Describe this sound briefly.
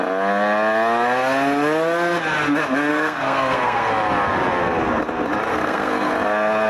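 1994 Kawasaki KX 125's single-cylinder two-stroke engine under way.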